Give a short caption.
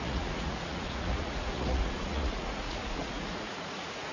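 Heavy rain pouring steadily onto corrugated metal roofs, with thunder rolling several times.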